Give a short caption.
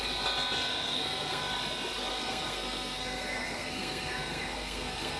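QY-100 copper wire granulator running steadily: a continuous machine drone with many fixed tones and a high hiss, while it turns out separated copper granules.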